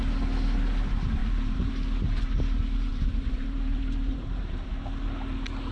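Pontoon boat's Honda four-stroke outboard motor running steadily under way, with a low rumble and a steady hum, mixed with wind on the microphone and water rushing past the hull. A few sharp clicks near the end.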